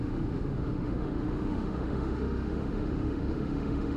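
Motorcycle engine running at a steady speed while riding, a constant hum over a low rumble.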